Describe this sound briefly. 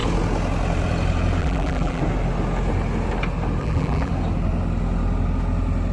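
Diesel engine of a JCB 3DX backhoe loader running steadily as the machine drives and works.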